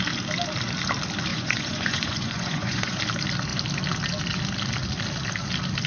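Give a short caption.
Whole sea fish frying in hot soybean oil in a wide aluminium wok: steady sizzling with dense crackling pops.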